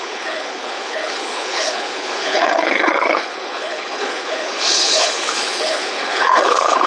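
Surgical suction tube slurping in three short noisy bursts, about two and a half, five and six and a half seconds in.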